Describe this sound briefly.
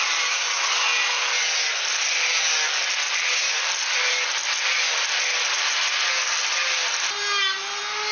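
Angle grinder with an abrasive disc grinding cedar wood: a steady rasping noise over the motor's whine.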